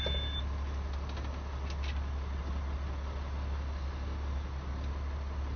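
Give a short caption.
A semi truck's diesel engine runs throughout as a steady low drone.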